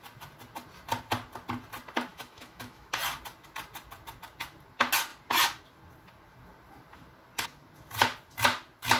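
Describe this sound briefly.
Kitchen knife chopping garlic and vegetables on a cutting board: runs of quick, sharp taps with pauses between them.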